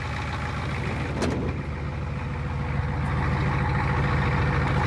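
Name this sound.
diesel engine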